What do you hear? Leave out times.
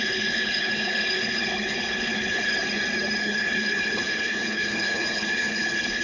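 Steel wheel flanges of a narrow-gauge Fairlie steam locomotive squealing steadily against the rail as it rounds a tight curve. The high, ringing squeal starts just after the opening and holds unchanged.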